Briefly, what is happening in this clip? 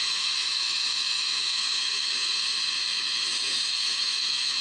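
Gas brazing torch flame hissing steadily as it heats the copper discharge-pipe joint inside an opened refrigerator compressor, to unsolder the pipe.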